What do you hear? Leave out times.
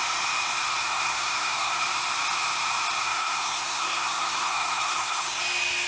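A 1875-watt travel hair dryer blowing hot air steadily to shrink heat-shrink tubing over soldered wire joints.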